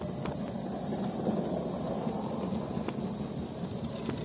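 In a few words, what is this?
luge cart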